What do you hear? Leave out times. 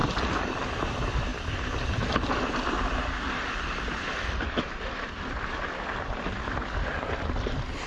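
Mountain bike riding an off-road trail.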